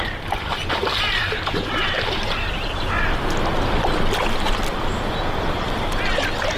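Birds chirping in short, falling notes over a steady rush of river water and wind.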